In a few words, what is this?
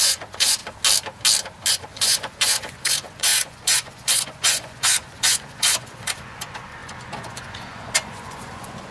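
ratcheting wrench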